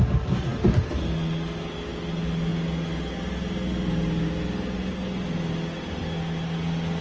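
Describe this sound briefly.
iRobot Roomba i7+ robot vacuum running as it drives along the floor, its motor and brushes giving a steady, slightly wavering hum.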